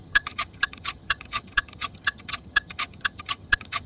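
Mechanical watch ticking: faint, crisp, evenly spaced ticks, about four a second.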